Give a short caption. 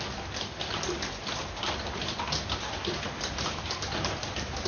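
Steady rain falling on garden foliage, with many separate drop hits throughout.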